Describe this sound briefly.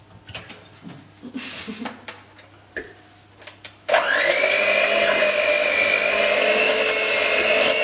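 A few light clicks and knocks.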